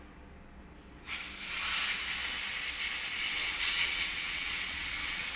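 A steady hiss that starts suddenly about a second in and runs for about five seconds.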